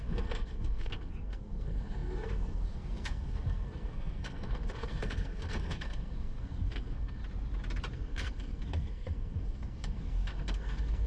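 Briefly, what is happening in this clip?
A car driving slowly, heard from inside the cabin: a steady low engine and road rumble with scattered sharp clicks and rattles at irregular times.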